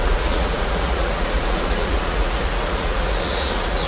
stodby, morning time ambience
morning time ambience close the house area - sparrows hunting each other- crossing the air in high speed, wind movements, cicades, an owl in the distance the waves of the sea
international sound scapes - social ambiences and topographic field recordings
Dannemare, Denmark, September 2010